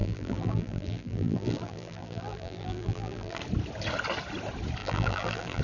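Wind buffeting the microphone in an uneven low rumble, with feet on wet mud; from about four seconds in, a brighter splashing as bare feet wade into shallow river water.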